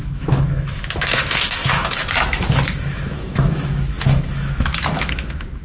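Footsteps and scuffing on the stone floor of a narrow rock-cut tunnel, a rapid, uneven run of clicks and scrapes, over a low hum.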